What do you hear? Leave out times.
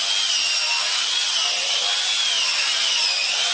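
Angle grinder fitted with a sanding disc, running and sanding a wooden board: a steady high motor whine that wavers up and down in pitch as the disc is pressed and swept over the wood, over the hiss of the abrasive on the surface.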